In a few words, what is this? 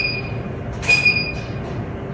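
camera shutter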